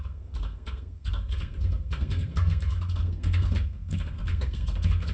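Typing on a computer keyboard: a steady run of irregular keystroke clicks.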